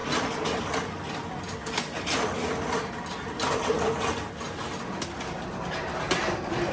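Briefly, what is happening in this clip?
Forging-shop machinery running: a steady motor hum under frequent, irregular metal clanks and knocks.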